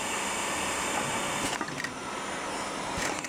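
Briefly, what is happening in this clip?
Rotary tube filling and sealing machine running.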